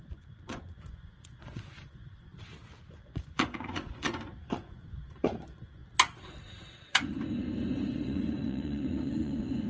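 Light clicks and knocks of cooking gear being handled, then a sharp click about six and a half seconds in and a steady rushing burner noise begins: a camp stove being lit for cooking.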